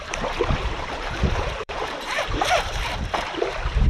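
Whir of a baitcasting reel being cranked while fighting a hooked bass, over wind buffeting the microphone and small waves lapping at the shore.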